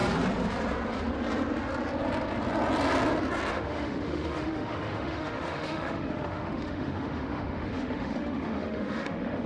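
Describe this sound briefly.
Fighter jet passing overhead.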